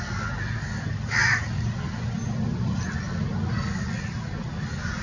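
A single short, harsh animal call about a second in, over a steady low rumble, with a few faint calls later.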